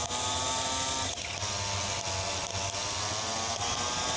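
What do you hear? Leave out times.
Race kart engine heard onboard at speed.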